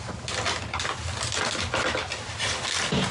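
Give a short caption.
Scattered light clicks, taps and rustles of small items being handled and set down, over a faint low hum.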